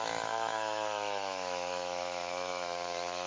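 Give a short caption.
Two-stroke Stihl chainsaw running near full throttle while cutting a mahogany log.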